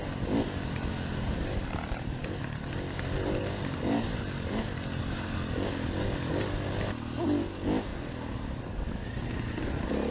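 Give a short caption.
KTM enduro dirt bike's engine heard from on board, revving up and dropping back again and again as it is ridden over rough trail, with wind rush on the microphone.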